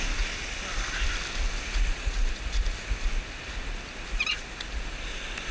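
Wind buffeting the microphone in uneven gusts, over the steady hiss of surf washing up the beach.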